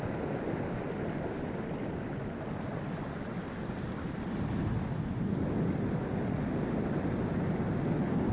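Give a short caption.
Heavy storm surf from a cyclone breaking on the shore, a continuous rushing roar with wind buffeting the microphone.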